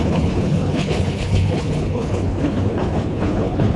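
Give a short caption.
Moving passenger train heard from inside the carriage: a steady running rumble with the wheels clattering over the rails.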